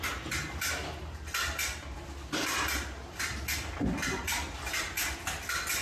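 A hand tool clicking sharply over and over at the bench, about three metallic clicks a second, irregular, with one louder stroke about two and a half seconds in.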